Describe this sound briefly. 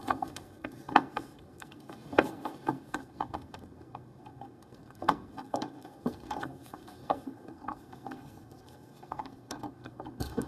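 Irregular clicks, taps and rattles of plastic wiring-harness clips and connectors being pried off a radiator cooling fan assembly with a trim tool, with a few sharper knocks among them.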